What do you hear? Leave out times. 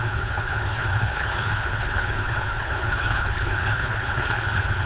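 Car driving steadily at road speed: constant tyre, road and wind noise, with a strong low fluttering rumble of wind on a microphone mounted on the outside of the car.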